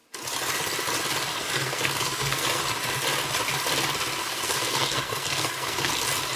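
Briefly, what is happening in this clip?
KitchenAid electric hand mixer beating an egg into creamed shortening and sugar in a steel bowl.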